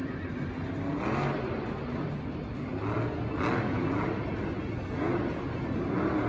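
A vehicle engine revving, its pitch rising and falling over a steady rumble.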